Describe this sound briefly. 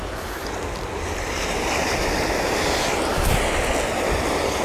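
Sea waves breaking and washing around the wader, with wind buffeting the microphone in a steady low rumble.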